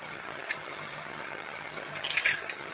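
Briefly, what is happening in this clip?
Scattered light metallic clicks and scrapes of a screwdriver and hand tools working the rocker-arm adjusting screws of a Kubota V1505 diesel, setting valve clearance on cylinder number 1 with the engine stopped. The clicks come in small clusters over a faint steady hiss.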